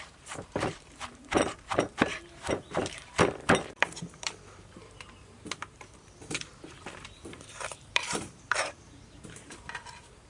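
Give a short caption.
Pestle pounding green papaya salad in a mortar.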